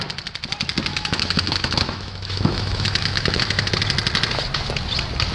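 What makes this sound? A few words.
paintball marker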